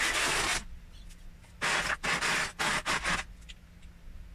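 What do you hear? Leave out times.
Hands rummaging through loose Lego bricks in a plastic storage tub.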